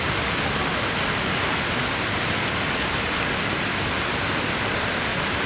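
A row of fountain water jets shooting up and splashing back down into a pool: a steady, loud rush of falling water.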